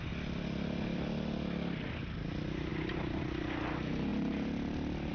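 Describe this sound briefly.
Dirt bike engine running while being ridden on a trail, its pitch rising and falling with the throttle.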